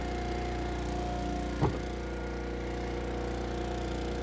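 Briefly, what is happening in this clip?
Eastonmade Axis hydraulic firewood splitter running steadily, its engine tone shifting a few times as it works.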